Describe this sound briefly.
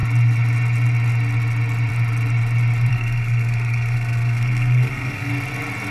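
Single-engine modified pulling tractor's engine running low and steady.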